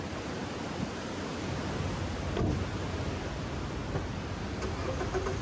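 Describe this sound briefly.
Steady outdoor background noise with a low rumble and a few dull thumps.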